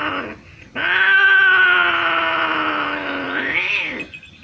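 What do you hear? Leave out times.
Domestic cat yowling as mating ends: two long, loud drawn-out cries.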